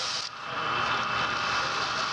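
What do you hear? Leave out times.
Model diesel locomotives running along the layout track.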